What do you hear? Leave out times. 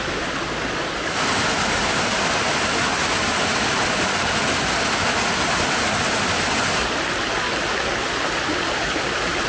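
A small waterfall pouring into a stream pool makes a steady rush of water. Its loudness jumps up or down abruptly several times.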